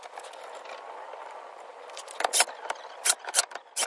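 Sharp, irregular clicks and taps from a cordless drill driver and screws against an electric scooter hub motor's side cover as the screws are lined up, starting about two seconds in. No steady drill-motor whine is heard.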